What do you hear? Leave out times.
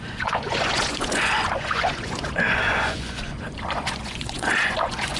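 A man breathing hard.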